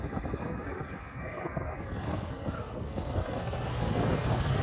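Jeep Wrangler driving off the sand into a flooded water hole, its engine note growing louder toward the end as it ploughs through the water and throws up spray. Wind buffets the microphone throughout.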